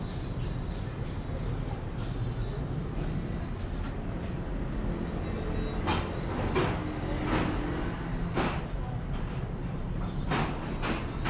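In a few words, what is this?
vehicle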